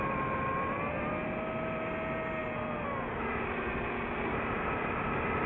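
DJI FPV drone's motors and propellers whining over a rushing noise during a fast dive. The whine's pitch rises a little, then drops about three seconds in.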